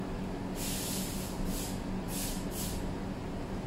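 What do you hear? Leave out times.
Short, soft scratchy rubs.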